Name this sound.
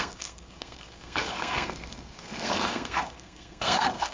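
handling noise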